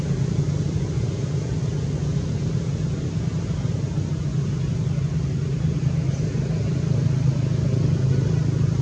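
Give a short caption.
A steady low motor hum with an even hiss over it, unchanging throughout, with a few faint short high chirps above it.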